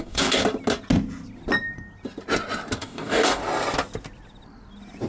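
Handling of a metal watercolour tin and paper-wrapped half pans: a run of sharp clicks and knocks, one short ringing clink, then a longer scraping, rustling stretch.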